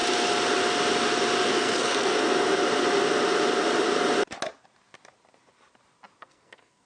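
Cuckoo CRVC-AALM20IGM auto-empty station's suction motor running to pull the dust out of the docked robot vacuum's bin: a loud rushing noise with a steady whine that cuts off suddenly a little under four and a half seconds in. Faint light clicks and taps follow.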